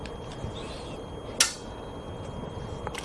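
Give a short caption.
Go stones clicking against each other in a wooden bowl as fingers pick through them.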